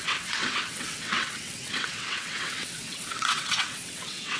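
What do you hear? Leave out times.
Crisp Anzac biscuits (oat and coconut) being bitten and chewed.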